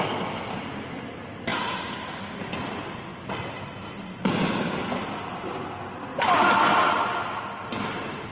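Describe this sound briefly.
Badminton rally.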